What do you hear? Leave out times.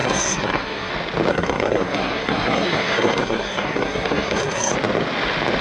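Aerial fireworks display: shells bursting and crackling without a break, with many sharp cracks running together at a steady loudness.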